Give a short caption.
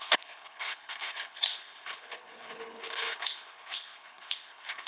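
Kitchen utensils and dishes clicking and knocking irregularly, light clicks with a few louder knocks.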